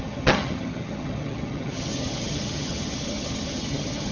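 A single sharp click, then a steady pressurised hiss that starts about two seconds in and lasts about three seconds, over a low steady hum.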